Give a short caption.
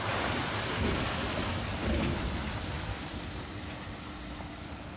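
Volvo 7900 Electric bus passing on a wet road.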